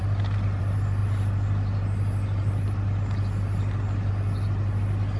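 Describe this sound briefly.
A steady low hum under a faint even hiss.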